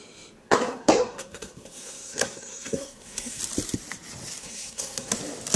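Cardboard laptop packaging being handled and pulled from its box: two loud bumps about a second in, then irregular scraping, clicking and rustling of cardboard.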